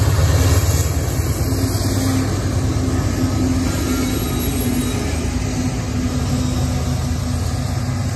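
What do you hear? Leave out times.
Freight trains passing: steel wheels of rail cars rolling over the track with steady noise.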